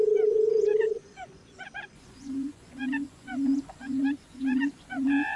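Barred buttonquail calling: a long, low, rapid drumming purr that stops about a second in, then a series of seven short low hoots about half a second apart, growing louder. Small birds chirp faintly behind, and one higher call cuts in briefly near the end.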